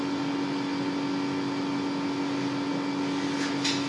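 Steady low electrical hum and hiss of room noise on a video-call line, with a faint click near the end.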